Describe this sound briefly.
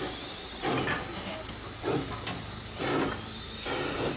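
Baldwin 0-6-0 steam switcher locomotive moving slowly, its exhaust chuffing in an even slow beat.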